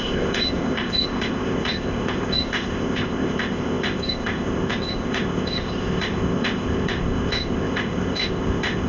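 Office copier's touchscreen control panel giving short, high beeps as a finger presses its on-screen buttons, a dozen or so across the stretch, over a steady run of sharp ticks and a low machine hum.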